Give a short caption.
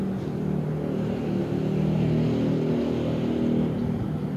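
Running National CS-C12BKN 1.5 PK split air conditioner indoor unit.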